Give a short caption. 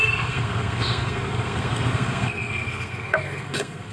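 Steel ladle clinking and scraping against a clay cooking pot a few times.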